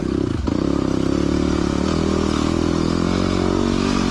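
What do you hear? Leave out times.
Yamaha WR250R's single-cylinder four-stroke engine running under way, its note rising and falling with the throttle, with a few brief dips.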